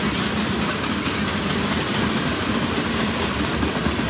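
Freight train cars rolling past: a steady rumble of steel wheels on rail, broken by rapid knocks as the cars cross the rail joints, with the hiss of falling rain over it.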